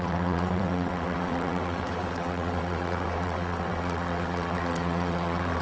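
Steady low mechanical hum, like an engine running nearby, over a faint outdoor background, with a few faint clicks.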